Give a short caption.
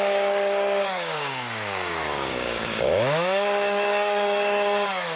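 Stihl Farm Boss two-stroke chainsaw revving hard over and over as it carves wood.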